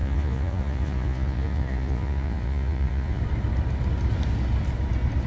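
Steady low rumble of a moving vehicle, with road and wind noise.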